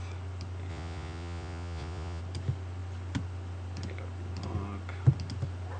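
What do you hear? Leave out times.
Scattered clicks of a computer mouse and keyboard, about half a dozen.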